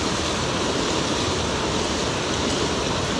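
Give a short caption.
Steady rush of a creek's flowing water, an even noise throughout.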